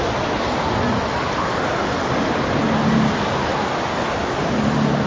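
Small Black Sea waves washing through the shallows at the shoreline: a steady, even rush of surf.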